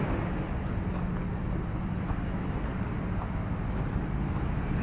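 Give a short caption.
Steady outdoor wind rumbling on the microphone, with a rushing haze of wind and surf behind it and a few faint high chirps.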